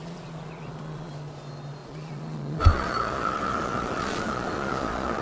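Outdoor woodland background: faint bird chirps over a steady low hum. About three seconds in there is a thump, and after it a louder hiss with a continuous high, steady trill.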